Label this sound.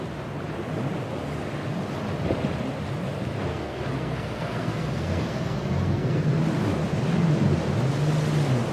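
boat engine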